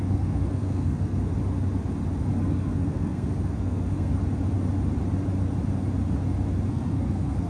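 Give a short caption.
Steady in-cabin drone of a Cessna 208B Grand Caravan's Pratt & Whitney PT6A turboprop and propeller in flight on approach, heard from inside the cabin. A strong low propeller hum sits under a broad rush of engine and air noise.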